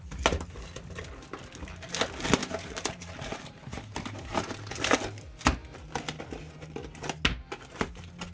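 Foil booster pack wrappers and plastic packaging crinkling in the hands, with many irregular crackles as the packs are handled and opened.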